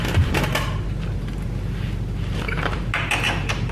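Scattered light metal clicks and knocks as a steel motorcycle crash bar and its bolts are shifted by hand against the bike's frame to line up the mounting holes, over a steady low hum.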